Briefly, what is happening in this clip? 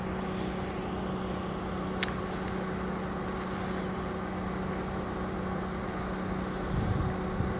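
Steady hum of an engine idling, holding one low pitch.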